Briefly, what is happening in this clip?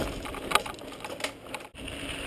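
Mountain bike descending a dirt trail, heard from a GoPro: wind buffeting the microphone, tyres rolling over dirt, and frequent rattles and clicks from the bike over the bumps.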